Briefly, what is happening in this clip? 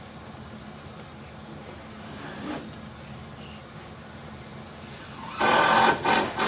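Sewer inspection camera's push cable being pulled back out of a cast iron drain line in four short pulls. Each pull is a quick burst of rattling clicks, heard over a steady hum with a faint high whine.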